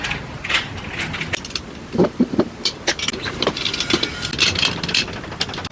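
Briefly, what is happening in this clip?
White metal tubes of a clothes-hanger rack being handled and fitted together: scattered light clicks, clinks and knocks of metal parts.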